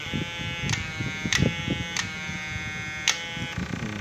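Homemade 12 V electrofishing inverter running at its strong setting: a steady electric buzz with many overtones, broken by sharp clicks every half-second to second. The buzz's tone shifts slightly near the end.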